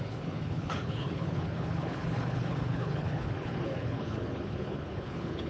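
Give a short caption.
Indistinct background voices over a steady low hum.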